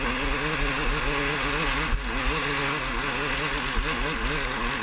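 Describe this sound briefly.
A 2001 KTM 200EXC two-stroke dirt bike engine working hard up a climb, its revs wavering up and down.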